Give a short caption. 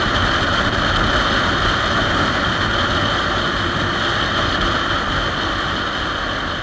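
Motorcycle cruising on the open road, heard from a handlebar-mounted camera: a steady rush of wind and road noise over the engine running.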